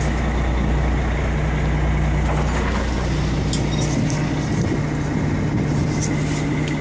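A fishing boat's engine running with a steady low drone under a noisy hiss. The deepest part of the drone drops away about two-thirds of the way through.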